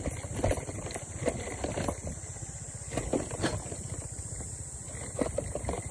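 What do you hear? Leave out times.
SYM Woo 115 scooter's small single-cylinder engine running steadily as it is ridden slowly up a rough trail.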